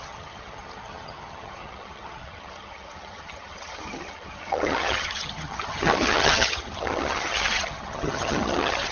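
Water of a shallow, rocky trout stream running, with a string of louder rushing swells from about halfway through.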